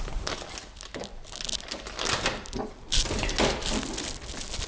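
Clear plastic bag of connector plugs crinkling as it is handled, in irregular rustling bursts, loudest about three seconds in.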